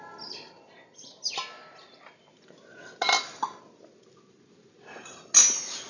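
Brass cooking-pot lid lifted off and set down beside the pot: a few metallic clinks and clatters about two seconds apart, the last a short scrape.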